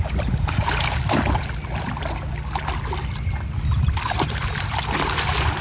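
A hooked iguana thrashing and splashing in shallow water at the edge of a canal as it is hauled in on a fishing rod, in irregular bursts of splashing.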